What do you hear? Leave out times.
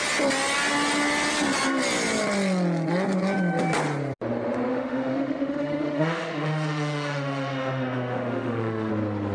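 Honda S2000 engine revving hard during drifts, in cut-together clips.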